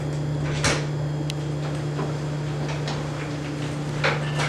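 A door being unlatched and opened: a few faint clicks and a soft knock over a steady low hum.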